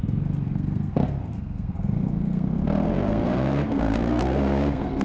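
KTM RC 390's single-cylinder engine running with its muffler removed, very loud, revving as the bike accelerates into an underpass. Its pitch climbs and drops repeatedly in the second half, with a few sharp cracks from the open exhaust.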